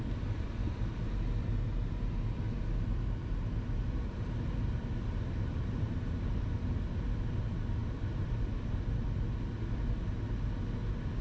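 Steady low rumble of a moving car heard from inside the cabin: the engine of a non-turbo Ford four-cylinder working uphill, mixed with tyre and road noise.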